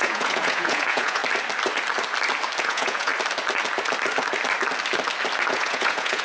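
A theatre audience of about 150 people applauding steadily, a dense patter of many hands clapping.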